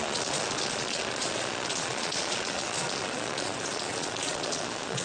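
Steady rain, with individual drops landing close by in irregular, sharp ticks.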